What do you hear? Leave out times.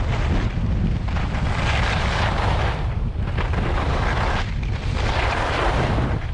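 Heavy wind buffeting on the camera's microphone from skiing downhill at speed, up to about 60 km/h, a continuous low rumble. Over it.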